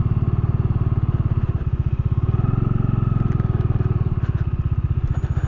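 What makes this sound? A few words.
motorcycle engine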